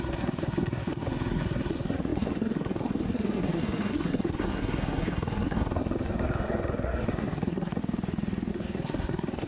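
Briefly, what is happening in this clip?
MV-22B Osprey tiltrotor hovering.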